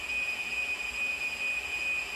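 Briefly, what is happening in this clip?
Electric stand mixer beating cake batter.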